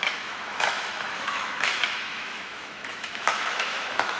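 Ice hockey play: skate blades scraping the ice, with about five sharp clacks of sticks striking the puck.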